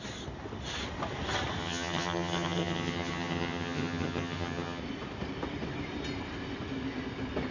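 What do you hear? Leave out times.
A train running on rails.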